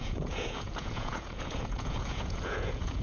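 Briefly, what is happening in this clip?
120 mm Scott Spark full-suspension mountain bike descending a rocky trail at speed: irregular knocks and clatter as the tyres hit stones and the chain and frame rattle, over a steady low rumble.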